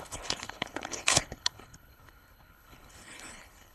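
Foil-lined food pouch crinkling as it is handled, a quick run of sharp crackles in the first second and a half.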